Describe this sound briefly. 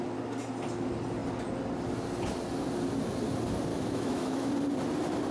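A 115-series electric train pulling out and gathering speed.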